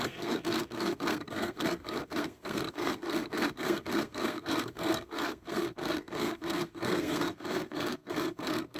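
Pocket chainsaw, a length of toothed saw chain with paracord handles, pulled back and forth through a log. Each stroke gives a rasp of the chain biting the wood, in a fast, even rhythm of about four strokes a second.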